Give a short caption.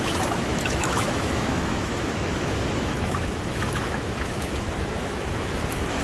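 Shallow seawater washing over rocks and sand in a rock pool.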